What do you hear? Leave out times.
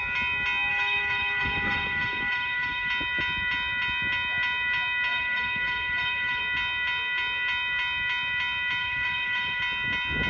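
Railroad grade-crossing warning bell ringing rapidly and without a break, the signal that a train is approaching the crossing.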